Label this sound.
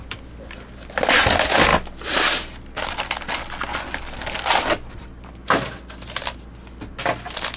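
card pack wrapper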